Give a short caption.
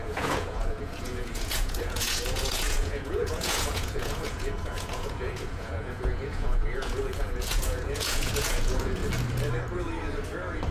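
A cardboard trading-card hobby box being handled and its foil card packs opened.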